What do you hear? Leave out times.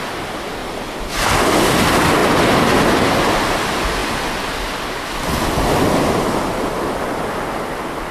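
Sea surf.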